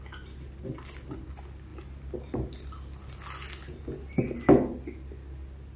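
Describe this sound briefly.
Biting into a puff-pastry frikandelbroodje.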